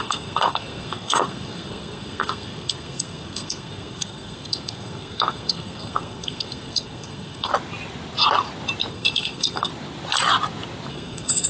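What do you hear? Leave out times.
Irregular light clicks and clinks of small metal drum-brake parts being handled and fitted, some coming in quick clusters.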